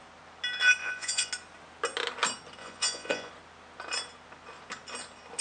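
Stainless steel bolt and washers clinking against a metal shallow-water anchor bracket as they are fitted. It starts with ringing clinks about half a second in, then a string of sharp taps and knocks as the bracket is handled.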